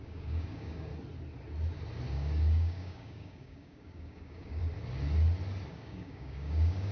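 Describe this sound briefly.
Scania R450 tractor unit's 13-litre inline-six diesel engine, heard from inside the cab being revved in several short throttle blips.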